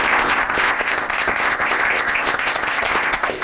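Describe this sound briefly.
A small audience applauding, a dense steady patter of many hands clapping.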